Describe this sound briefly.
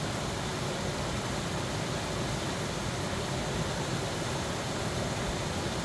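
Shallow rocky river flowing steadily, a constant even rush of moving water.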